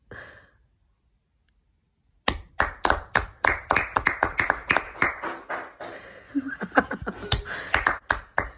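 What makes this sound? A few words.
hand claps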